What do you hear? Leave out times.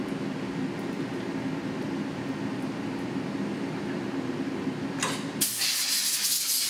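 Steady low machine hum with a few light clicks.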